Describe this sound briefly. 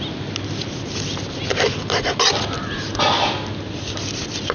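Large kitchen knife cutting through the skin and flesh of a dragon fruit on a wooden board.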